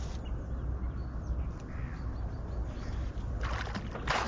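Steady low wind rumble. From about three-quarters of the way in come several loud splashes as a hooked fish thrashes at the surface beside the boat while it is reeled in.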